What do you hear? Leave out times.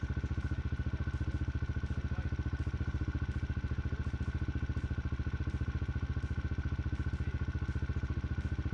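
Hawk 250 dual-sport motorcycle's single-cylinder engine idling steadily.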